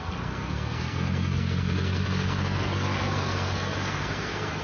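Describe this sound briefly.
Street traffic on a wet city street in the rain.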